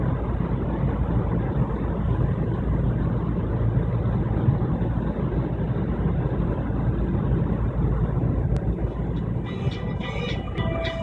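Steady low rumble of a car driving at speed, its road and engine noise running evenly. About nine and a half seconds in, ringing tones and sharp clicks come in over it.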